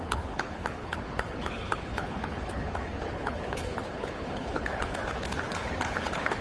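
Spectators clapping steadily along, about four sharp claps a second, over a constant crowd murmur.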